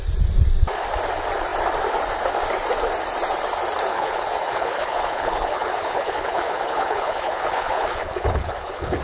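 Shallow stream flowing over stones: a steady rushing of water. Low thumps come briefly at the start and again near the end.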